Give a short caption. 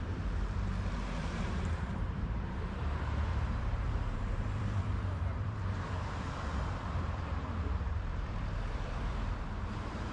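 City street traffic: a steady low engine rumble from vehicles close by, with several cars passing during the stretch.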